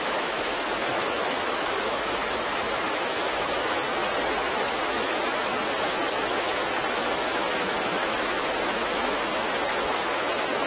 Sound effects > Natural elements and explosions
250712 01h27 ish Esperaza River middle bridge - Perpendicular to the rapids - MKE 600
Subject : Recording of the rapids 2-3m downstream of the middle bridge (Pont de Perpignan) in Esperaza. recording perpendicular to the flow of water. Sennheiser MKE600 with stock windcover P48, no filter. Weather : Clear sky, little wind. Processing : Trimmed in Audacity.